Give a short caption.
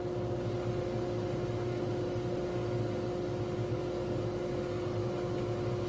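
Wood lathe running with a steady hum as it spins a pen blank.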